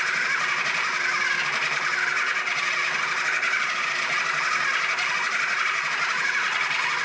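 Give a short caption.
KitchenAid food processor motor running steadily on low speed, its blade kneading yeast pizza dough that has already gathered into a ball.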